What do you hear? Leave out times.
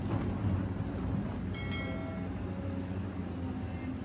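Large Caterpillar hydraulic excavator working.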